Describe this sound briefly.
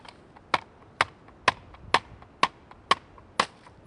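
Mallet end of a Zippo 4-in-1 Woodsman hammering a wooden sapling stake into the ground.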